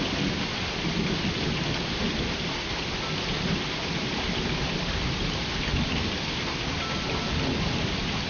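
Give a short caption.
Steady rain falling in a thunderstorm, with rolls of thunder.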